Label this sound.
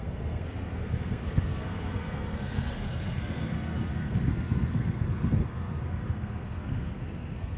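motor scooter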